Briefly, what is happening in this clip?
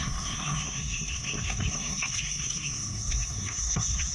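Steady high-pitched insect chorus.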